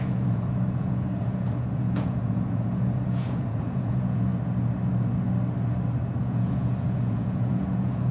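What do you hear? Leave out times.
Steady low hum of room tone with a faint high whine, broken by a few faint, brief scuffs of sneakers shifting on a wooden floor.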